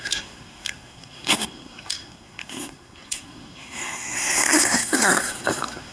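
Light clinks and taps of a glass bottle and glassware on a bar counter. From about three and a half seconds in comes a louder gulping sound lasting about two seconds as a drink is downed from a glass.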